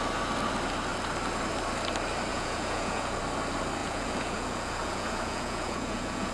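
White stretch limousine running slowly past: a steady mix of engine and tyre noise with no sudden changes.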